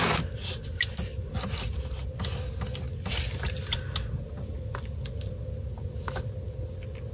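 Gear oil draining from a manual transmission's drain hole into a drain pan: a faint trickle with scattered small ticks and crackles over a low steady hum. A short burst of noise comes about a third of half a second in.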